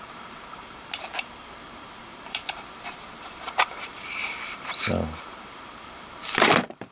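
Handling noise from a plastic star-projector lamp turned over in the hands: a few sharp, scattered clicks and taps, and one louder short thump near the end.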